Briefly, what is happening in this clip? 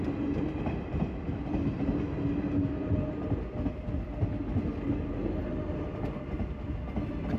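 Indian Railways express passenger coaches passing at high speed close by: a steady rumble of steel wheels on the track, with the clatter of the wheels running over the rail joints.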